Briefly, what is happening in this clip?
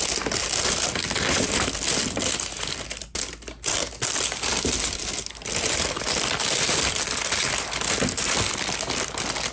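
Paper bags and plastic food wrappers rustling and crinkling as they are handled and opened, in bursts with short pauses.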